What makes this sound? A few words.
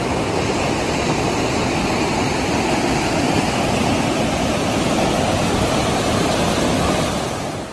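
river rapids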